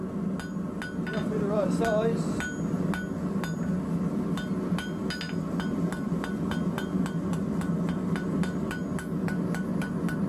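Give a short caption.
Hand hammer striking a hot metal bar held in tongs on an anvil.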